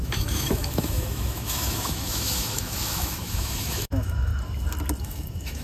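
Wet fine-mesh fishing net being hauled over a boat's side and shaken, water splashing and dripping off it, with a few light knocks in the first second.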